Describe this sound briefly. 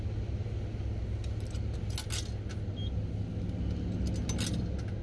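A car idling, heard from inside the cabin as a steady low rumble, with several brief metallic jingles and clicks over it.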